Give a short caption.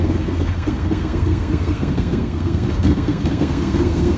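Loaded covered hopper cars of sand rolling past at close range: a steady heavy rumble of steel wheels on rail, with sharp clacks now and then as the wheels pass over the track.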